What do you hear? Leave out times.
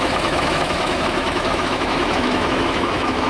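Diesel engine of a MAN 10t gl eight-wheel military truck running under load as the truck crawls over a wave track.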